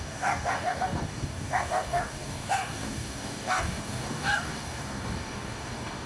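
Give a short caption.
Safetran mechanical crossing bells ringing with rapid, evenly spaced strikes.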